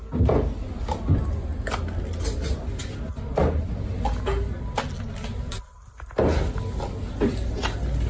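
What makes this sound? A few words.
pitcher and glass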